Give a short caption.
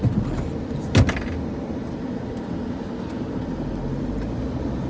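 Road and wind noise inside a moving car.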